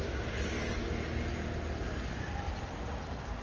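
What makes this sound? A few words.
street traffic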